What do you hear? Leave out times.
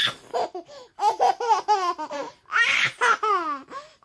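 A baby laughing and babbling in short, high-pitched bursts with brief pauses between them.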